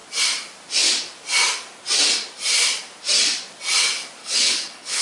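A woman's short, quick breaths, about ten in an even rhythm of under two a second, each one paced to a side-to-side standing yoga twist: inhaling to one side, exhaling to the other.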